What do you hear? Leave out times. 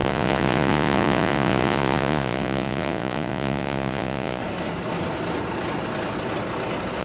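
Inside a city bus: steady engine and road noise.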